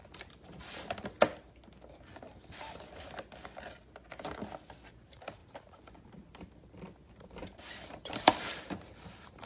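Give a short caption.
Stiff plastic blister packs of tool sets being handled on a wooden floor.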